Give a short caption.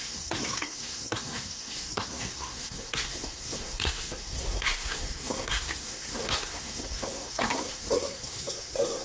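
Cleaver chopping through goat rib bones on a wooden chopping block.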